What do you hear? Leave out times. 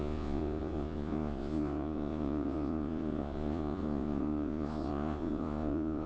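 Dirt bike engine in first gear under hard load on a steep hill climb, its revs rising and falling over and over as the throttle is worked.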